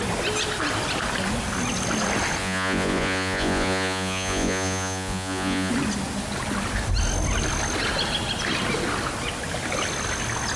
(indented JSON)
{
  "title": "Namatjira NT, Australia - Ellery Creek Big Hole",
  "date": "2015-09-27 15:00:00",
  "description": "Tourists take a dip at the water hole - Recorded with a pair of DPA 4060s, Earthling Designs PSMP-1 custom preamps and an H4n.",
  "latitude": "-23.78",
  "longitude": "133.07",
  "altitude": "672",
  "timezone": "Australia/Darwin"
}